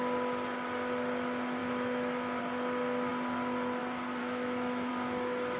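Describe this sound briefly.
Water-cooled screw chiller running steadily: the screw compressor gives a constant hum with a clear tone and its overtones over an even machine hiss.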